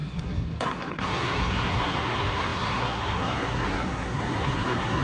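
A sharp metallic click about a second in, then the steady hiss of a handheld gas torch flame heating the subframe metal around a rubber bushing to loosen it.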